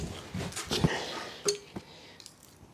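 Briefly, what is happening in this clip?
A few soft clicks and knocks from a caulking gun being squeezed and handled while it lays a bead of silicone.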